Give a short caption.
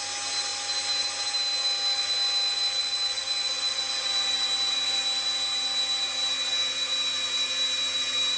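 Cordless drill running steadily with a small metal bit, boring through the metal weight under the felt of a wooden chess pawn held in the hand.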